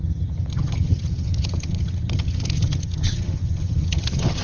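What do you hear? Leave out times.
Scattered faint crackles and snaps as a chicken's feathers are singed off in smouldering wood embers, over a steady low rumble.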